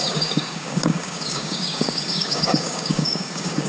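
Footsteps of a person walking on a dirt woodland path, about two steps a second, with one sharp snap about a second in. Birds chirp and trill high and thin in the background.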